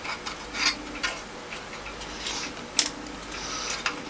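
Light clicks and scraping of fingers working DIP RAM chips out of and into their sockets on a Commodore C128 mainboard, with a few sharper clicks about one second and three seconds in.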